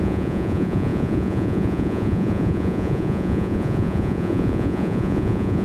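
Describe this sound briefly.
Boeing 767-300 jet airliner's engines and airflow making a steady low rumble that holds the same level throughout.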